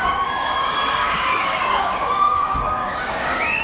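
Concert crowd cheering and screaming, many high voices overlapping in a steady din.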